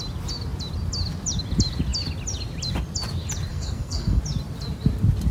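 A small bird singing a steady series of high, downslurred notes, about three a second, that stops about four and a half seconds in. Beneath it is a faint low rumble with a few soft thumps.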